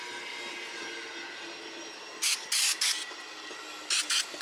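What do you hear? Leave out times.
Amtrak passenger cars rolling past, with a steady noise of wheels on rail.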